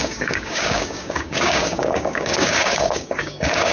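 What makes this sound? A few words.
hand mixing food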